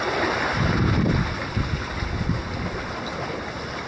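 Wind buffeting the microphone over a steady rushing background, with a stronger low gust about a second in.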